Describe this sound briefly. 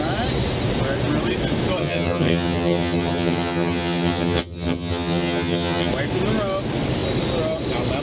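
Steady rush of air streaming past a sailplane's canopy in gliding flight, loud and even inside the cockpit.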